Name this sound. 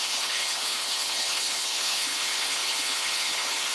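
belt grinder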